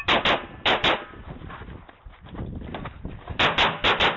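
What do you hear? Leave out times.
A .40-calibre 2011-pattern pistol firing rapid shots, mostly in close pairs, with short pauses between strings of fire.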